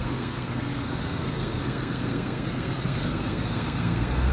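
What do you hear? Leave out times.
Fire truck's diesel engine running.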